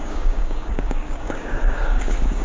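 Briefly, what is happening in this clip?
Low, uneven rumble of wind buffeting the microphone, with a few faint clicks and rustles as the lime bonsai's leaves are handled.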